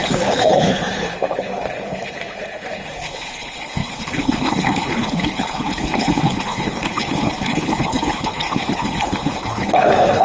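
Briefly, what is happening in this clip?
A scuba diver breathing through a regulator, heard underwater.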